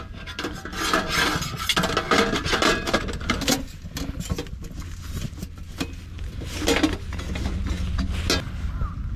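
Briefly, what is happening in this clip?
Metal parts of a Soomloom Ideal wood-burning stove being handled and fitted together during setup: scattered knocks and clinks.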